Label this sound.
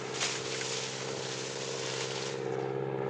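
propeller plane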